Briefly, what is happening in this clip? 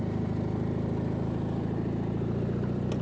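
Briggs & Stratton 16.5 hp opposed-twin engine of a White LT 1650 riding mower running steadily, on both cylinders now that a replacement ignition coil has cured a misfire on one cylinder.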